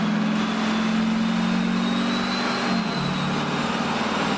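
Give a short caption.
Triple-turbo dually pickup's engine running hard on a chassis dyno, with a high turbo whistle over the engine note.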